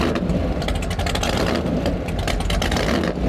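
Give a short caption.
Supercharged V8 drag-car engine running just after a fresh start.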